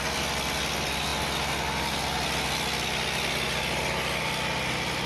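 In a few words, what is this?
tractor engine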